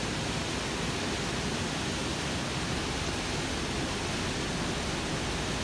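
Steady rushing of a river waterfall, white water falling about 25 feet over rocks into a gorge.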